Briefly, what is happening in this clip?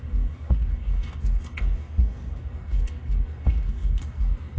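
Torque wrench and ratchet working the intake manifold bolts of a Dodge Magnum V8, tightening them to 60 inch-pounds, with scattered light metal clicks. Under it is a loud, uneven low rumble.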